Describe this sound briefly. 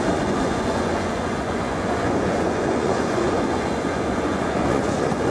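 Freight train wagons, flat wagons carrying rails and yellow ballast hoppers, running past close by: a loud, steady rumble with repeated clatter of wheels over the rail joints.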